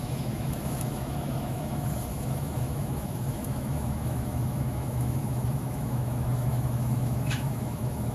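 Weber SmokeFire pellet grill running: a steady low hum from its combustion fan. A light click about seven and a half seconds in.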